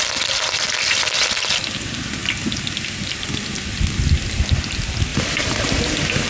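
Chopped green chillies frying in hot oil and butter. There is a loud crackling sizzle at first; about one and a half seconds in it suddenly drops to a quieter steady sizzle with scattered pops.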